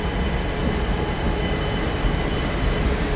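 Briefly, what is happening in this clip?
SNCB AM08 Desiro electric multiple unit pulling into the station and running past close by.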